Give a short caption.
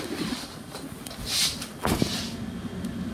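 Rustling and shuffling handling noise with footsteps on a wooden floor.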